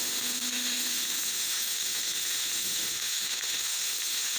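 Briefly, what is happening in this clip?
Bacon-wrapped filet mignon steaks sizzling steadily as they fry in a steel skillet on a campfire grate.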